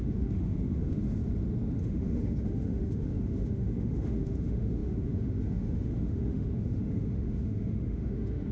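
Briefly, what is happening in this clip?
Deep, steady cabin rumble of a Boeing 737-800 rolling down the runway after landing, heard from inside the cabin.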